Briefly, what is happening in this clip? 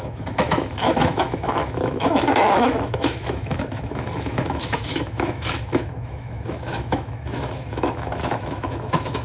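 Scissors cutting into cardboard of a box to cut out a puppet's mouth: irregular snips, clicks and scraping.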